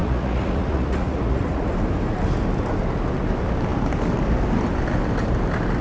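Steady city street traffic noise at an intersection, a continuous low rumble without distinct events.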